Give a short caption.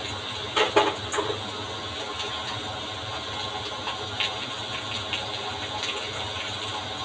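Black spatula scraping and knocking against a honeycomb nonstick wok as sliced carrots are stir-fried, over a steady low hiss.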